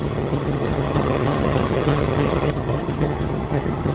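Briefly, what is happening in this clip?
DEMU passenger train running on the rails, heard from the open coach door.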